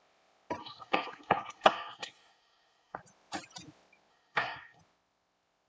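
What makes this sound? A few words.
wooden spoon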